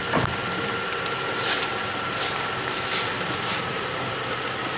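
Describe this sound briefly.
Footsteps and light rustles on dry leaf litter.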